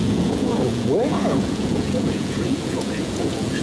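Thunder rumbling steadily through a storm, with rain falling.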